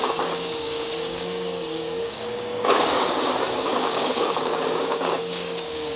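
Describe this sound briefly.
Bagless upright vacuum cleaner switched on.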